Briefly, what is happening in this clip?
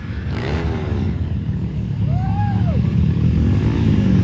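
Several motocross dirt bikes racing along the track and over a jump, their engines revving up and down in pitch and growing steadily louder as they come closer.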